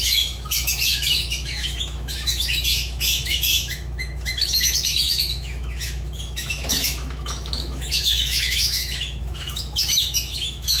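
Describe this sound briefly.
Fischer's lovebirds chattering: a constant stream of quick, shrill chirps and squawks, one call crowding on the next.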